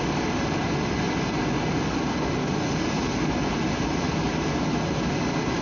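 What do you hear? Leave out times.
Jet engines of the Blue Angels' F/A-18 Super Hornets idling on the ramp: a loud, steady roar with a constant whine.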